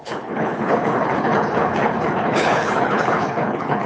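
Audience applauding, many hands clapping at once in a dense, steady patter that builds up within the first half second and then holds.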